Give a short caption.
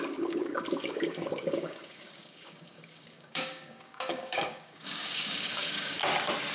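Kitchen tap running into a plastic colander, rinsing freshly boiled rice vermicelli. Softer splashing and a few knocks come first.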